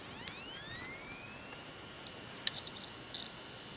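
An 80 GB Samsung IDE hard disk drive spinning up on power-on: a faint whine rises in pitch for about a second and a half, then holds steady as the platters reach speed. A click comes near the start and a sharper one about halfway through.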